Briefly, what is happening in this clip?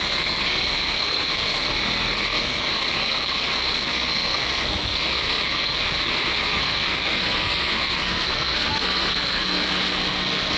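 Heavy prime-mover truck's diesel engine running steadily, with a steady high-pitched hiss over it.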